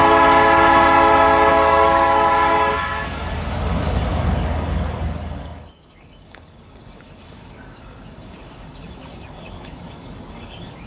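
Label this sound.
train horn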